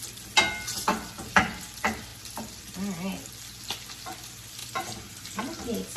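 Wooden spoon stirring and scraping scrambled eggs in a stainless steel frying pan, with sharp scrapes and taps against the pan every half second or so, over a low frying sizzle.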